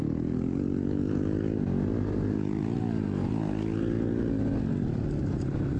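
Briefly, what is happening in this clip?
Honda CRF110 dirt bike's small single-cylinder four-stroke engine, heard close from onboard, revving up and down as it is ridden hard around a dirt track.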